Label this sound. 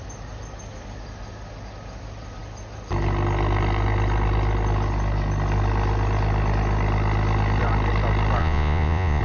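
boat engine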